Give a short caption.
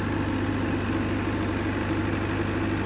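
Diesel engine of a 16 kVA Perkins–Stamford generator set running steadily at constant speed on a test run, a deep even hum inside its soundproof canopy with the side access door open.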